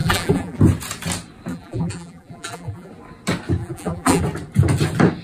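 A cat's paws thumping and scrabbling on a hardwood floor as it pounces and leaps at a toy: a run of irregular knocks, the loudest about a second in and again past the four-second mark.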